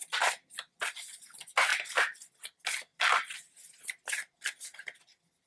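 A Work Your Light Oracle card deck being shuffled by hand: a quick, irregular run of faint papery flicks and slides of cards, stopping about four and a half seconds in.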